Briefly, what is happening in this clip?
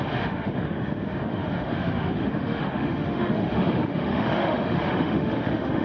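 Boeing 737-800 airliner's twin CFM56-7B turbofan engines running as it climbs steeply and banks overhead: a loud, steady jet noise with faint steady high tones above it.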